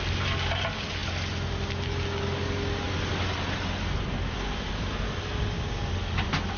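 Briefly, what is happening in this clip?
Wheeled excavator's diesel engine running steadily under working load, a low drone.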